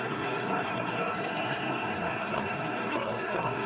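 Metal lathe running steadily with a rifle barrel spinning in the chuck, a steady machine hum with several held tones, during the chambering of the barrel. A few brief high squeaks come about three seconds in.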